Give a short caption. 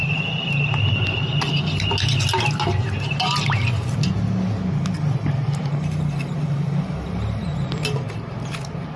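Small kitchen knife scraping and chipping the gritty outer layer off a wet stone held over a steel bowl of water: scattered sharp clicks and scrapes with drips of water.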